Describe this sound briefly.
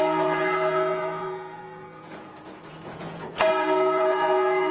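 Large bronze church bell swung by hand.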